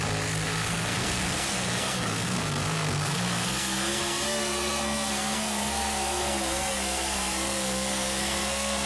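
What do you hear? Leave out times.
Pulling pickup truck's engine running flat out as it drags a weight-transfer sled.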